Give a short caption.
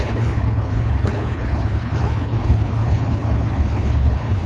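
Track sound inside an LHB passenger coach running at speed: a steady rumble of the wheels on the rails, from wheels the uploader calls flat.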